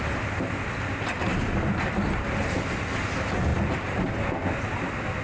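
Komatsu hydraulic excavator's diesel engine running under load while its bucket breaks up a concrete-and-brick wall. Constant crunching and grinding, with several sharp knocks of masonry breaking and falling.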